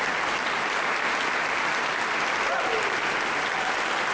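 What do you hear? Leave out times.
Audience applauding steadily after a concert, with a few voices calling out over the clapping, their pitch rising briefly a few times.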